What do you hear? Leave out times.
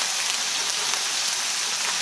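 Pork belly slices and kimchi sizzling steadily on a tabletop griddle plate.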